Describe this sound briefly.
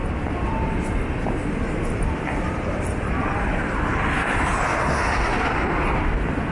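City street ambience: a steady low rumble of traffic with faint distant voices.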